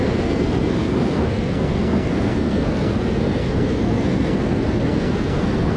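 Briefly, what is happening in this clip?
Loud, steady wind rushing over the microphone of a camera on a moving car, with no engine note standing out above it.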